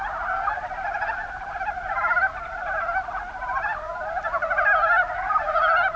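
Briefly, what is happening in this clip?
Mountain brown frogs (Rana ornativentris) calling in a continuous chorus: many short, overlapping notes that never pause.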